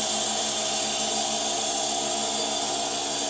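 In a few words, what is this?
milking machine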